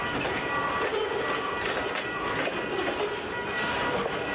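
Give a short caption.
Railway cars of a passing train rolling by, wheels clicking over rail joints, with several steady high-pitched tones ringing over the rolling noise.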